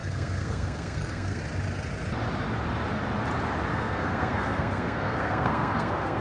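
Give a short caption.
Road traffic on a wide city boulevard: a steady hum of cars and trucks passing.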